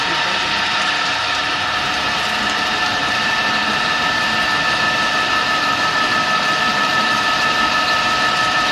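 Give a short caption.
CNC milling machine slot-milling a metal ring in automatic mode: the spindle and end mill cut steadily, a constant whine of several high tones over a grinding cutting noise.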